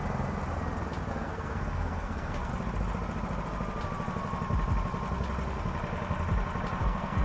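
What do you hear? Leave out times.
Small petrol engine driving an FFC-15 disc mill, running steadily while mung beans are ground into flour.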